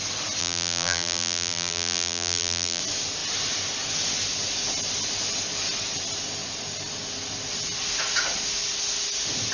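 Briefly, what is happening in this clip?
Safan Darley E-Brake servo-electric press brake running.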